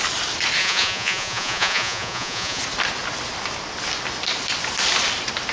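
Clear plastic zip-top gallon bag crinkling and rustling as a folded damp paper towel is slid into it, with a few scattered sharp crackles.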